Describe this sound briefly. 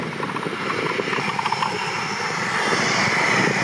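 Airport apron machinery around a parked jet airliner.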